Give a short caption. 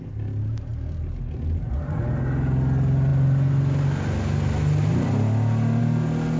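Yamaha 250 V6 outboard motor accelerating the boat from low speed.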